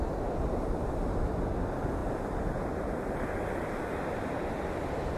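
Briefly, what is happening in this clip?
Hurricane wind buffering the microphone together with the rush of surf, a steady low rumbling noise with no letup.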